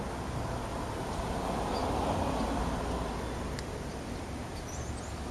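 Steady low rumble of wind buffeting the microphone, with a few faint high chirps of small birds near the end.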